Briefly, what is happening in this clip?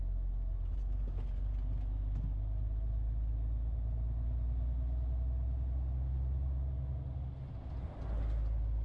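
MAN TGX 470 truck's straight-six diesel engine and road noise heard inside the cab while driving, a steady low drone.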